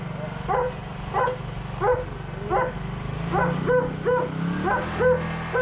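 A dog barking over and over, about a dozen short barks, coming slightly faster in the second half, over a low steady hum.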